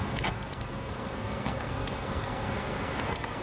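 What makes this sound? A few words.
train horn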